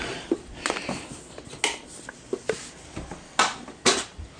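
A series of sharp clicks and knocks at uneven intervals, about six in all, the loudest two a little past the middle.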